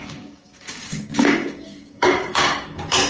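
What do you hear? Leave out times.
Kitchen clatter.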